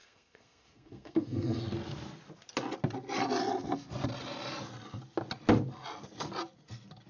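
A wooden drawer box handled and set onto metal drawer slides: scraping and rubbing of wood, with a few sharp knocks, the loudest about five and a half seconds in.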